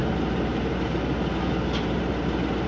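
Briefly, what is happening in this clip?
Eli Ferris wheel's drive motor running steadily as it slowly turns the wheel, with a few sharp metallic clicks and clanks.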